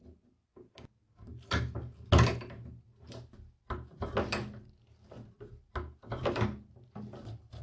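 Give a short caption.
Scrubbing and scraping on a rusty antique adjustable wrench whose moving parts are rusted solid.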